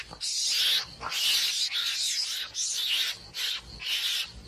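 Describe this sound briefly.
Mongoose (garangan) calls: a loud, continuous run of short, shrill, raspy calls, one after another with only brief gaps.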